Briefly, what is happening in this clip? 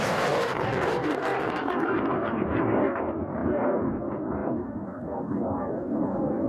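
Jet aircraft roar.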